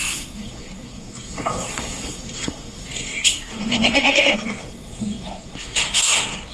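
A goat kid gives one wavering bleat about three and a half seconds in. A few light clicks come earlier, and a short, loud rush of noise comes near the end.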